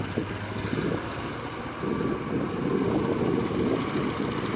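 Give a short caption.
Two Tasrail diesel-electric locomotives, 2054 and 2051, hauling a loaded coal train, their engines running hard and getting steadily louder as they come close and pass.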